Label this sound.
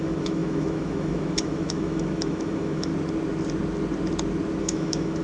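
clicks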